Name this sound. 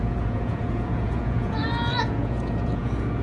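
woman's voice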